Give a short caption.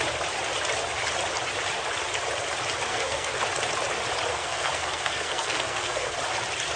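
Steady sound of running water, like a flowing stream, an even rushing with no change, used as the masking sound of a subliminal audio program.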